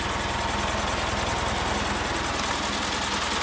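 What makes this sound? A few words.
truck engine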